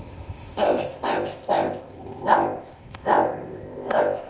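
Small dog barking repeatedly, about six sharp barks in a loose, uneven rhythm.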